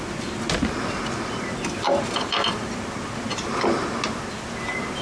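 A handful of small metal clicks and clinks, about five, the loudest around one and a half seconds in, as a drum brake's self-adjuster mechanism and its spring are handled and fitted together.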